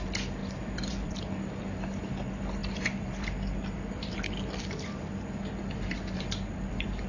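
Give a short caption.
A person eating grilled barbecue food dipped in sauce: chewing and biting with many scattered small clicks and smacks, over a steady low hum and a constant high-pitched whine.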